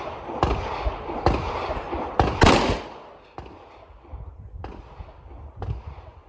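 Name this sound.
pistol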